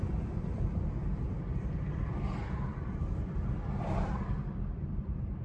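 Inside a moving car, a steady low rumble of engine and tyre noise on a wet road. Two brief swells of hiss come about two and a half and four seconds in.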